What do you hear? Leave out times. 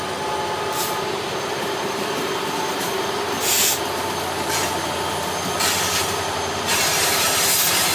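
Union Pacific diesel locomotive approaching and passing at the head of a tank train.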